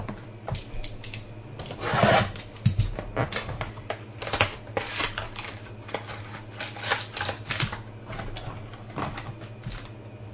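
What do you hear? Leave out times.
A trading-card box and its pack being opened by hand and the cards handled: cardboard and wrapper crackling and rustling in a quick run of small clicks.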